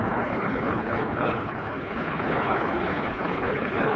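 Steady outdoor background noise with indistinct chatter from a group of people.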